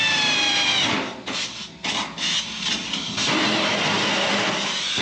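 Pneumatic air drill cutting into a sheet-steel fuel tank. A high whine drops in pitch as the cutter bites, then about four seconds of rough grinding and hiss that stop shortly before the end.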